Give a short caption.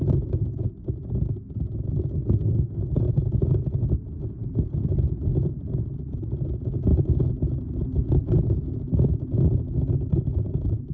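Motorcycle engine running under load, pulling through deep sand, with wind buffeting the microphone.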